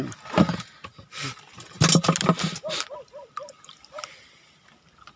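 Water splashing and sloshing around feet wading through shallow seawater, with the loudest splashes about one and a half to two and a half seconds in. A faint repeated chirping comes and goes.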